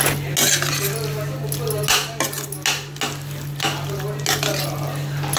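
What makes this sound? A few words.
stirring pan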